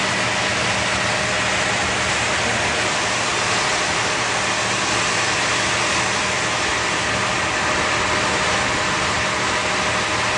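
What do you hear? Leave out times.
Robowash touchless car wash in its high-pressure wash stage: jets of water spraying steadily onto a car's front, over the steady hum of the wash machinery.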